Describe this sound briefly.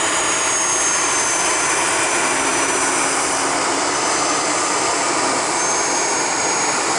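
Steady machine noise.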